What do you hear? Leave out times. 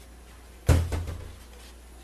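Wooden kitchen cabinet being opened and rummaged in, with a rustling scrape as a paper plate is pulled out.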